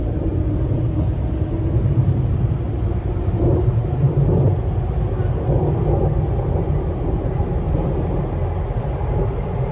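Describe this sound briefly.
TTC subway train running through a tunnel: a steady, loud rumble of wheels on rail with a few knocks over the track.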